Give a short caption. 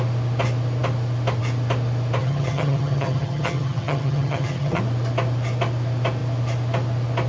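Amiga floppy drive formatting a disk track by track.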